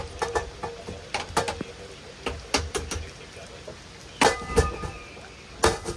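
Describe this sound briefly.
Spinning ceiling fan blades clattering against a rod pushed up into them: a quick, irregular run of sharp knocks over a low hum.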